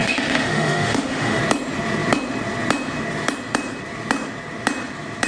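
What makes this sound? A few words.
anvil hammering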